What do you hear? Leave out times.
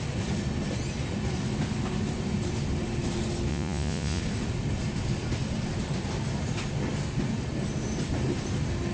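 Sapt Kranti Express passenger coach running through a station without stopping, heard from the open doorway of the coach: a steady rumble and clickety-clack of wheels on the rails.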